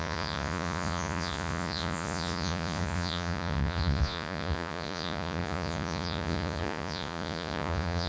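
Small birds chirping, short high downward-sweeping chirps repeating irregularly, over a steady low outdoor rumble, with a few low thumps about four seconds in.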